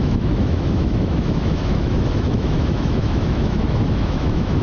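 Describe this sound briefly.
Steady road noise of a car being driven: low tyre rumble and engine hum.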